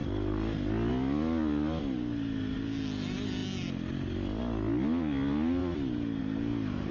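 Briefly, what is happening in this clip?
GasGas MC250 two-stroke motocross engine heard from on board, revving up and down over and over with throttle and gear changes while riding the sand track.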